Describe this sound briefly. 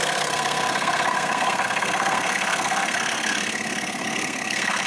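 Scroll saw running and cutting pallet wood, a steady mechanical buzz with faint rattle.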